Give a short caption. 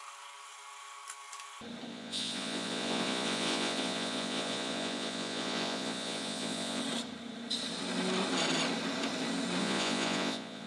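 Metal parts and hand tools clink during assembly of a 2x72 belt grinder.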